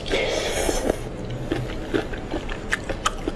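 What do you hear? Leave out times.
A person eating peeled shrimp coated in chopped chili sauce: repeated biting and chewing, with many small mouth clicks. Louder bites come now and then.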